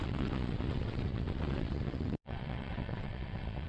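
Wind buffeting the microphone at the window or open door of a moving passenger train, over the train's running rumble. The noise breaks off for an instant about two and a half seconds in.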